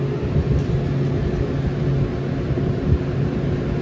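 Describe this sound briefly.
Refrigerated glass-door display cooler running: a steady electric hum with a fainter higher tone over a whir of fans, and an uneven low rumble beneath.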